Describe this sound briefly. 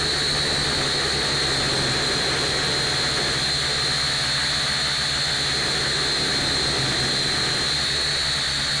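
Syma X1 quadcopter's four motors and propellers running in flight, a loud, steady, high-pitched whine heard from on board the craft.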